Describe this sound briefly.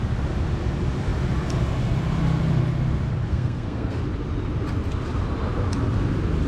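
Steady street traffic: motor vehicle engines running past.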